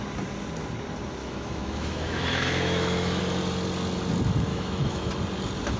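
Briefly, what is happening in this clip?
Diesel engine of a large shuttle bus running as the bus reverses slowly, with several short hisses of its air brakes.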